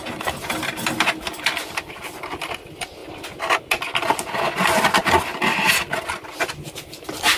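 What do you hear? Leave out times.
Hands handling an RC model boat hull and its small steering parts.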